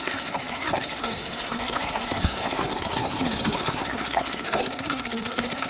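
Small electric motor of a homemade mini water pump running steadily, with water pouring and splashing from it.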